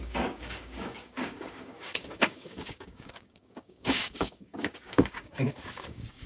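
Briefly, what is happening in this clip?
Black insulation tape being pulled off its roll and wound around a split AC's bundled copper pipes, cable and drain hose. Quieter rustling and handling come first.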